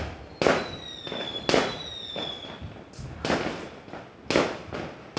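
Fireworks going off repeatedly, a string of sharp bangs coming unevenly, about one or two a second. A high whistle sounds from about a half to two and a half seconds in, dipping slightly in pitch.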